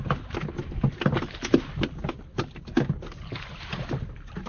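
Irregular knocks and slaps around a small wooden fishing boat at sea, over a constant low rumble.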